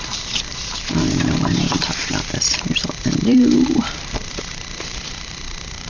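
Wordless murmured vocal sounds from a woman: a low, rough drawn-out grumble about a second in and a short hum a little after the middle. Faint clicks and paper rustles from handling sticker sheets lie under them.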